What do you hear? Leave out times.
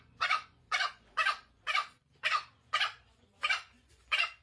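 Green junglefowl lure calls.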